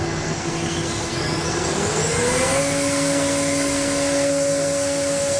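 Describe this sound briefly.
CNC router spindle running over a steady noisy roar of cutting and dust extraction.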